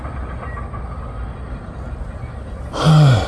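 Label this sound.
sigh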